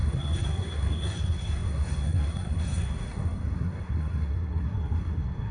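Freight train rolling through a sharp curve: a steady low rumble of the cars on the rails, with high, steady wheel squeal from the wheel flanges grinding on the curve. The squeal fades out a little past halfway while the rumble goes on.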